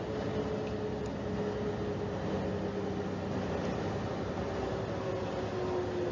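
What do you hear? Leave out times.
Mercedes-Benz O345 Türk city bus running: diesel engine drone with a whine from the drivetrain that glides slowly up and down in pitch as the bus speeds up and slows.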